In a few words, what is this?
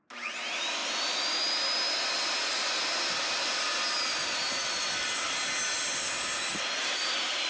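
circular saw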